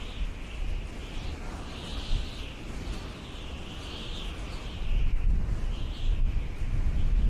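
Continuous high-pitched chirping in the background, wavering in level, with irregular low bumps and rubbing from an eraser worked over a paper card on a tabletop.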